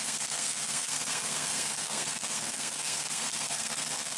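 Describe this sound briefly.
Sweet shrimp heads sizzling steadily as they fry crisp on foil in a pan.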